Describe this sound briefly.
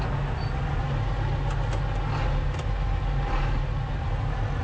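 John Deere 8520T tracked tractor's diesel engine running steadily, heard from inside the cab, with a deep even drone.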